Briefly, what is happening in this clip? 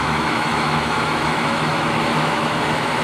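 Passing trains: an electric commuter train's wheels clack over rail joints.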